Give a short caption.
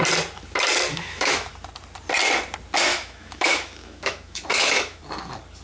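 A toddler puffing loudly through the spout of a plastic sippy cup.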